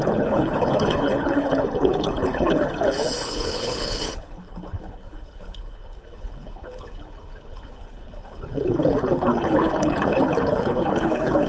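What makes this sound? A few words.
scuba regulator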